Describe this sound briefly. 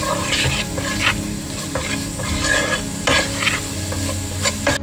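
Ground spices sizzling in hot oil in a frying pan while a spatula stirs and scrapes them.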